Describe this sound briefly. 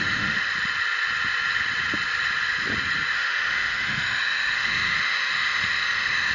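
RC model tractor running under load, a steady high mechanical whine with many overtones.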